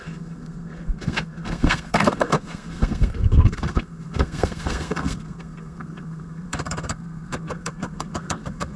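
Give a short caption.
Diesel air heater starting up, heard sped up: a few loud irregular knocks.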